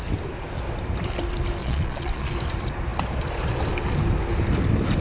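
Heavy wind rumble on the microphone, with a hooked chub splashing at the surface close to the bank.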